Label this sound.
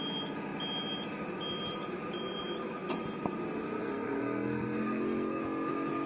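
RC truck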